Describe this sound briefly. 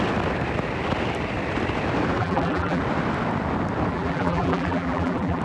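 Steady wind rushing over the microphone of a moving vehicle, mixed with road noise as it drives along a wet road.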